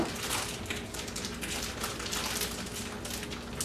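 Irregular light scraping and rustling as packed brown sugar is scooped out of its bag into a measuring cup, with a short low sound just after the start.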